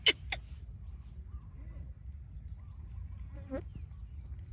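A baby macaque gives one short squeak about three and a half seconds in, over a steady low wind rumble on the microphone. Two sharp clicks come just after the start.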